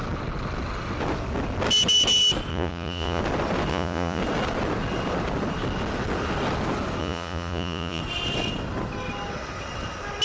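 Honda X-Blade 160 motorcycle riding through city traffic: steady engine and road noise, with a short horn toot about one and a half seconds in and another near the end.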